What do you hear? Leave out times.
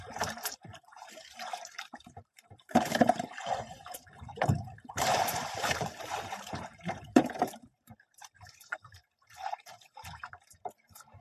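Sea water lapping and splashing against the side of a small boat, coming in irregular bursts with quieter stretches between.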